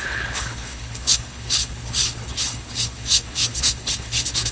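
Orange felt-tip marker scratching across paper in short colouring strokes, faint, coming quicker in the second half.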